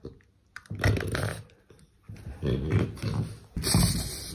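French bulldog grunting and growling in several short bouts as it mouths a rubber ball, with a sharper, louder burst about four seconds in.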